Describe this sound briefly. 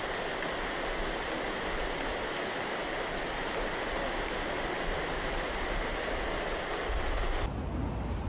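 Steady rush of flowing shallow river water.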